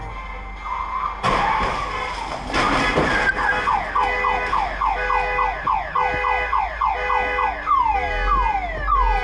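A car collision: two impacts about a second and a half apart, followed by a car alarm going off with rapid falling chirps that change to slower, longer falling sweeps near the end, then cut off suddenly.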